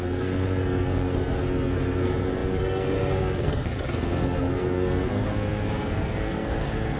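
Snowmobile engine running steadily under way. Its note dips briefly about halfway through, then picks up again.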